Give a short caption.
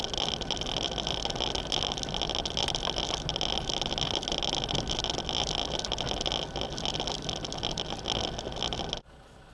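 4x4 vehicle driving on a gravel track: engine hum under a steady loud noise of tyres on gravel and many small knocks.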